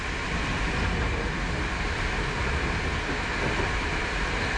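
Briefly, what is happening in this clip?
Moskva-type Moscow Metro train running at speed, heard from inside the carriage: a steady rumble of wheels on rail and running gear.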